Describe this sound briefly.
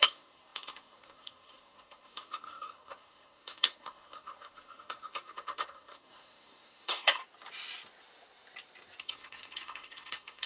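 Irregular clicks, taps and clattering of hands working on the parts of an opened Kenmore Ultra Stitch 12 sewing machine.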